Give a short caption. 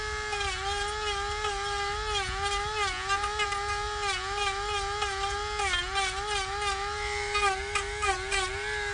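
Dremel 4300 rotary tool with a small three-cutter carving bit running at high speed and cutting into Western red cedar. It makes a steady whine whose pitch dips and wobbles again and again as the cutter bites into the wood and frees up.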